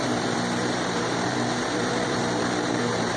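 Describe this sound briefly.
A steady machine-like hum under a constant hiss, unchanging throughout.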